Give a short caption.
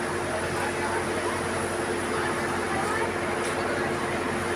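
A John Deere tractor's diesel engine idling steadily under the hubbub of a crowd.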